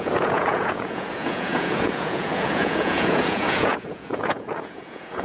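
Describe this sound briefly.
Covered hopper cars of a BNSF unit grain train rolling past close by, wheels clattering on the rails.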